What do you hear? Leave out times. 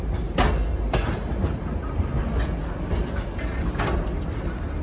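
Passenger train carriages rolling slowly along the track, heard from an open carriage window. A steady low rumble runs throughout.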